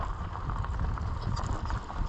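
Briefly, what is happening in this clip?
Mountain bike rolling downhill over a dirt and stony trail, its tyres crunching and the bike rattling with many small knocks over the bumps, under a steady rumble of wind on the microphone.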